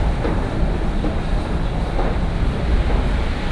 Walking in the alley, Old shopping street, Traffic sound, Rain sound